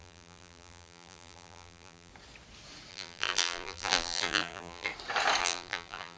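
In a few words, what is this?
coloured pencils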